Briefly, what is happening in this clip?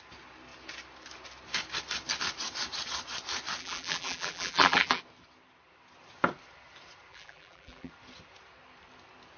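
A knife sawing back and forth through the stems and base of an artificial flower arrangement, in several runs of quick strokes with short pauses between.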